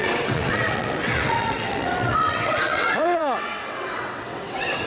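A basketball bouncing three times on a hardwood gym floor under constant spectator chatter in a large hall. About two and a half seconds in, one voice gives a short call that rises and falls.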